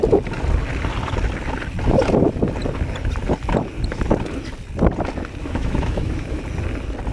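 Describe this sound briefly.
Mountain bike riding over a rough dirt trail: steady wind rush on the microphone and tyre rumble, broken by frequent knocks and rattles as the bike hits bumps and rocks.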